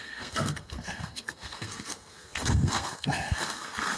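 Footsteps on gravel, irregular and fairly quiet, with one sharper knock about two and a half seconds in.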